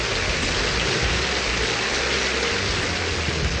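Audience applauding steadily, an even wash of clapping.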